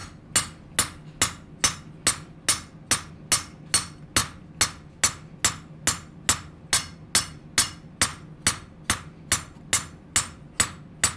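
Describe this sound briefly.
Hand hammer striking a knife blade on a steel anvil, hammering the steel to compact it and thin the blade where it is still too thick.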